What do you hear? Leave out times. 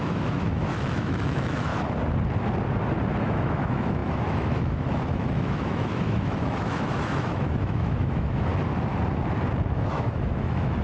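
Airflow rushing over the onboard camera's microphone of a Sky Surfer RC glider in an unpowered glide.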